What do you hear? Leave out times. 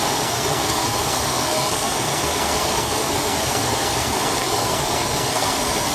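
Steady roar of rushing air and jet engine noise inside a Boeing 737's open main wheel well during the takeoff climb.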